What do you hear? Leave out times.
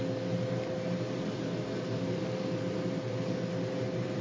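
Mill City 1 kg coffee roaster's fans and motors running steadily: a constant whir of moving air with a steady hum tone, broken only by a few faint ticks.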